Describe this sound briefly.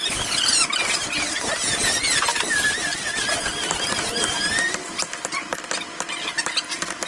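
Hand work with cutters on plastic parts inside an electric scooter deck.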